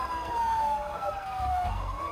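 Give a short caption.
Several vehicle sirens wailing at once in a motorcade: one loud siren sweeps slowly up and down over a tangle of faster wailing ones.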